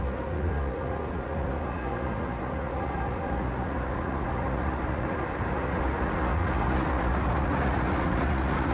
one minute for this corner: Cankarjeva ulica
20 August, ~19:00